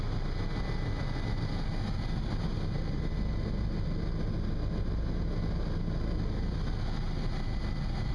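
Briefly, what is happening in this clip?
Steady drone of a tour helicopter's engine and rotor, heard from inside the cabin, with a faint steady high whine.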